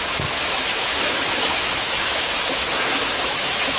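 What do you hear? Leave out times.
Steady hiss of water still running under a mostly frozen waterfall.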